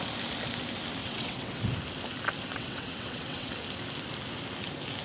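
Diced onions sizzling faintly in a hot stainless steel sauté pan, a steady soft hiss with a few small clicks.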